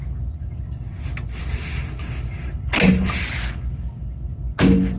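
Two sharp mechanical clunks from a Technics 677 cassette deck's transport controls as Record and Pause are engaged, about two seconds apart with the second near the end. Each has a brief ringing, and a short hiss follows the first.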